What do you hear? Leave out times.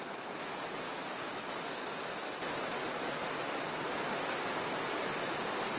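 Steak sizzling on an extra-thick black-iron griddle plate: a loud, steady hiss that shifts abruptly a few times.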